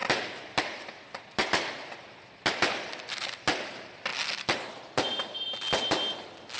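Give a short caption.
Aerial fireworks going off in quick succession.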